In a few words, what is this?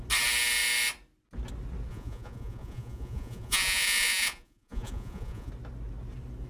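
tumble dryer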